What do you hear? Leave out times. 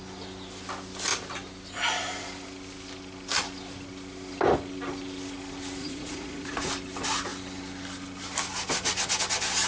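Hands handling and rubbing a cloth rag on the workbench around a leather pouch.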